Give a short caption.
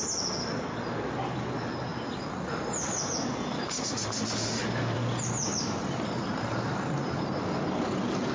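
A small bird chirping over and over.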